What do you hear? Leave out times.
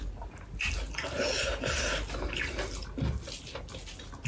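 Wet chewing and lip smacking with sharp mouth clicks, and fingers mixing rice on a plate, coming and going irregularly.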